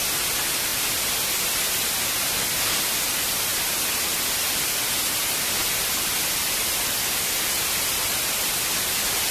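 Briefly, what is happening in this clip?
Loud, steady hiss like static or white noise, starting abruptly out of silence and holding even throughout.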